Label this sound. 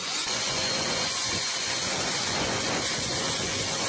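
vacuum cleaner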